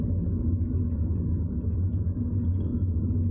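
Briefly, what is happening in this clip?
Steady low rumble of a car driving along a town road, heard from inside the cabin: engine and tyre noise.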